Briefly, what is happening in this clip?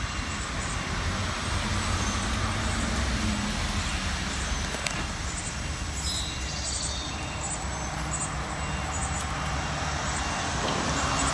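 Outdoor street ambience: a steady low rumble.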